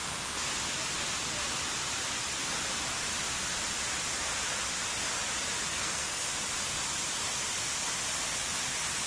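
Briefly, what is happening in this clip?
Steinsdalsfossen, a 50-metre waterfall, heard close by as a steady, even rush of falling water.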